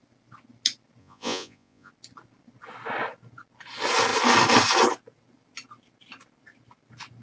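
Slurping thick ramyeon noodles: a short slurp about two and a half seconds in, then a longer, louder one about three and a half seconds in, among soft wet mouth clicks.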